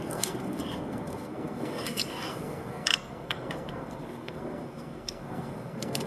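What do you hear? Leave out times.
Irregular light metallic clinks, taps and scrapes as a thin multi-layer steel head gasket and aluminium fixture plates are handled and set down on a steel mill table.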